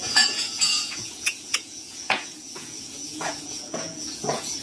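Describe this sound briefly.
Eating at a table: cutlery clinking against a plate and bowl in a string of separate sharp clicks, with mouth sounds of someone sucking meat off a goat bone.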